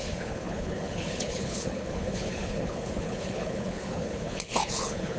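Steady rumbling noise of a restaurant kitchen, with a gas burner alight. Near the end come a few short scrapes and taps of the wok against the plate as the chilli paneer is slid out.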